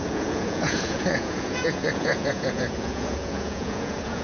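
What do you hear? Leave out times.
City street traffic: cars and vans driving past with a steady road rumble.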